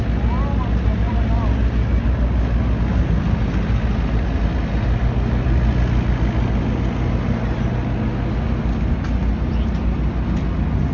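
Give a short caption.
Steady low rumble of an idling engine and street traffic, with faint voices in the background.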